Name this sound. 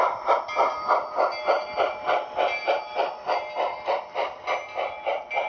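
model train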